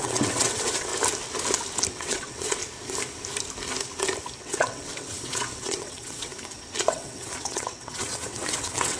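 Red silicone spatula stirring and scraping thick tamarind sauce around a saucepan as it bubbles on the heat: a busy run of soft clicks, scrapes and plops. The sauce has cooked down to a thick paste and is nearly done.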